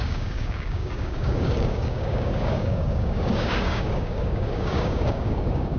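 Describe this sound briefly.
Wind buffeting a skier's microphone.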